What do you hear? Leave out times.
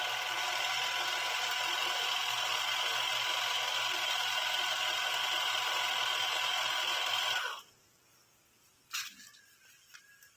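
Benchtop mini metal lathe running steadily with a motor whine.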